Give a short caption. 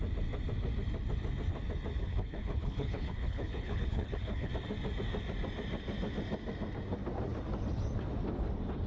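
Narrow-gauge steam train passing close by.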